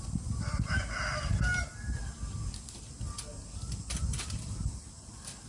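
A rooster crows once, starting about half a second in. Underneath, bamboo brush is rustling and cracking as someone pushes through it, with a low rumble of wind or handling noise.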